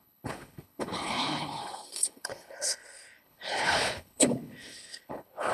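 Three loud, breathy gasps or exhalations, each lasting under a second, with a couple of sharp knocks between them.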